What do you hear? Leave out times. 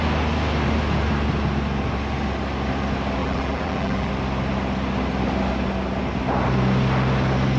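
Triumph Rocket 3's inline-three engine running at a low, steady cruise.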